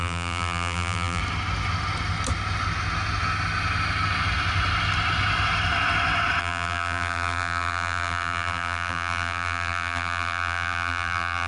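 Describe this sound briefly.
OO-gauge model diesel locomotives, a Class 08 shunter and a Class 55 Deltic, running along the layout: a steady mechanical running hum that slowly grows louder.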